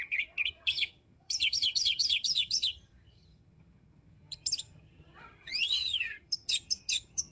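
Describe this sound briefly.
Orange-headed thrush singing: high, varied whistled phrases of quick rising and falling notes, with a fast run of repeated notes, broken by short pauses.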